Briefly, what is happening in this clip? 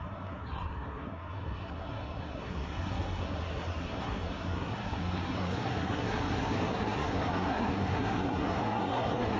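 Street traffic noise.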